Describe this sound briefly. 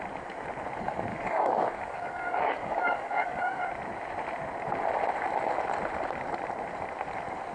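Mountain bike ridden fast along a wet, overgrown singletrack.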